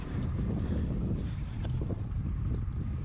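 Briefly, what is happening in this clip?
Steady wind rumbling on the microphone over water noise around a small boat at sea.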